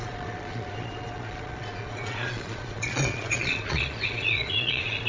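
A quiet room with a steady low hum; a sharp clink comes about three seconds in, then a run of high, twittering chirps.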